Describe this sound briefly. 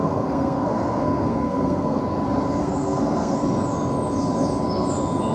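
Sewing machine running steadily, stitching a double-folded hem, with a thin steady whine over its running.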